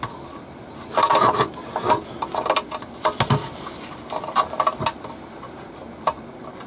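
Light clicks and taps of a hex driver and small screws against the metal chassis of an RC truck kit as the transfer box is screwed in. The ticks come in small clusters, about a second in and again around four and a half seconds in, with the sharpest click about three seconds in.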